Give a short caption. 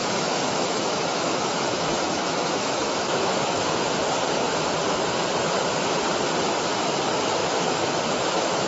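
Spring-fed mountain stream running over rocks: a steady wash of water noise that changes slightly in tone a few times.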